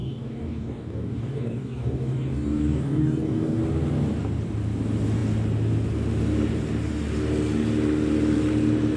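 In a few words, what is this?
steam train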